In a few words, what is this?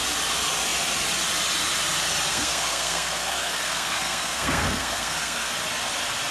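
drying equipment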